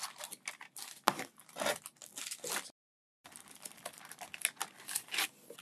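Foil Pokémon TCG booster packs crinkling and rustling as they are handled and lifted out of their cardboard box, with one sharp knock about a second in. The sound cuts out completely for half a second just past the middle.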